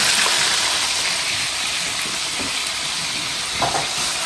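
Pieces of raw goat meat sizzling as they fry in hot oil in a large aluminium pot, a steady hiss. A short knock comes near the end.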